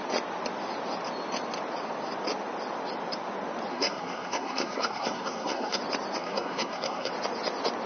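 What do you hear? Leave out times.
Leatherman Wave multi-tool blade carving a feather stick.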